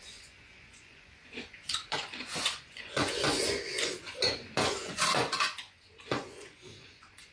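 Chopsticks and spoons clicking and scraping against bowls of stew and rice during a meal, a quick flurry of clicks that is busiest in the middle.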